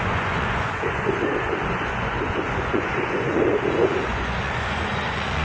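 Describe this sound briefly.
Diesel motor coach pulling away from a stop, its engine running under steady road noise.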